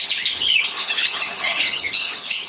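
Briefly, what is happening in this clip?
Finches singing: a continuous, fast stream of high twittering chirps and trills, with only brief pauses.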